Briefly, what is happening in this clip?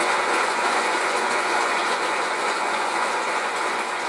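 Concert-hall audience applauding.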